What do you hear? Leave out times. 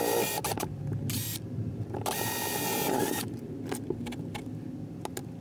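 Makita cordless drill with a 7/64 bit run in several short bursts, drilling holes through a laptop's metal lid, with clicks and scraping between the bursts.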